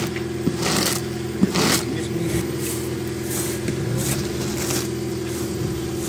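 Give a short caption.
A hand scraper pushes snow across a car's glass and paintwork in irregular scraping strokes. Under them runs a steady motor hum.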